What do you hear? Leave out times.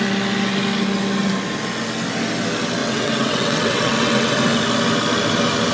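CO2 laser engraver running.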